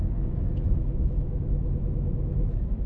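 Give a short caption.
Scania R450 lorry's 13-litre six-cylinder diesel running under way, a steady low drone with road rumble.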